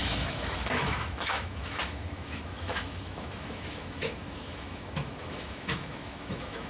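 Light knocks and clatters of a surfboard being handled indoors and lifted onto a board rack by a sliding door. The two loudest knocks come about a second in, followed by fainter taps every second or so.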